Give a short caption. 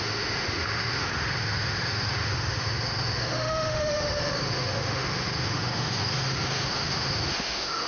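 Insects chirping in a steady, high, pulsing trill over a low hum.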